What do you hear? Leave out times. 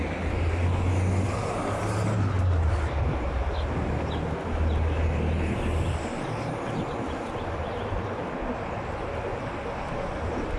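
City traffic and road noise heard while riding an electric scooter along an avenue.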